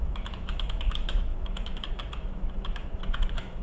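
Computer keyboard typing: a quick run of about ten keystrokes lasting roughly three seconds, starting just after the beginning, with a low steady hum underneath.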